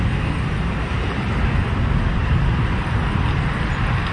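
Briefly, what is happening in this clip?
Outdoor street ambience: a steady low rumble of wind on the microphone and traffic.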